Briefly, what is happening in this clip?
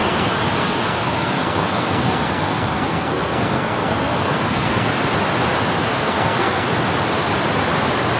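White water churning and rushing out below a canal barrage's sluice gates, a steady, unbroken rush.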